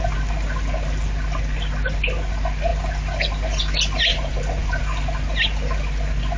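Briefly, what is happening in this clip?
Rain dripping steadily over a low hum, with a few short, high bird chirps scattered through.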